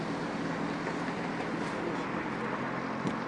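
A car engine idling steadily, with a steady low hum.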